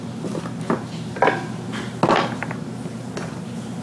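A small wooden block knocking and clattering against a wooden cage shelf as a gerbil shoves and grips it: a few sharp knocks, the loudest a little past two seconds in, followed by a few faint ticks.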